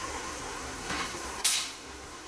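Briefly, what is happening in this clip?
Kitchen wall cabinet being opened and rummaged: a few scattered knocks and clacks of the door and items inside being handled.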